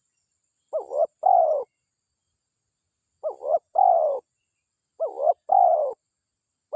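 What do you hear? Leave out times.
Spotted dove cooing.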